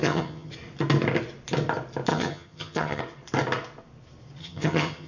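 Plastic spring clamps being pulled off a small glued wooden piece and dropped onto a plywood workbench: a string of about a dozen clicks and clattering knocks, often two close together.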